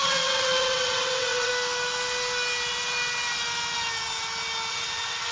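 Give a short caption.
Handheld electric router running with a steady whine as it cuts a groove along an aluminium composite panel.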